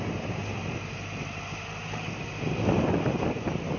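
Caterpillar 312 hydraulic excavator's diesel engine running steadily as the machine swings a loaded bucket, the engine working harder and getting louder about three seconds in.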